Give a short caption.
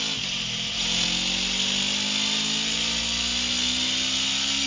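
Honda CB500F 471 cc parallel-twin engine revved on a chassis dyno over a steady high hiss. First it makes one long climb and slow fall through the stock muffler.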